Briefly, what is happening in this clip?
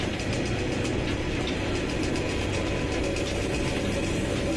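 Moving train heard from on board.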